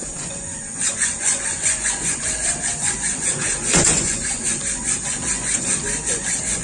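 Steel rebar and hand tools being handled on a reinforcement mat: one sharp knock about four seconds in, over steady background noise.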